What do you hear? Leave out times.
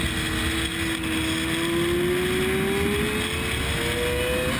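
Sport motorcycle engine ridden hard, heard from on board: its pitch climbs under acceleration, steps at quick gear changes and sinks under braking, several times over, with steady wind rush over the microphone.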